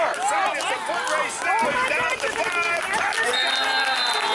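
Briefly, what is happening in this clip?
Sideline spectators shouting and cheering over one another while a ball carrier runs a play in a youth football game: many excited voices at once.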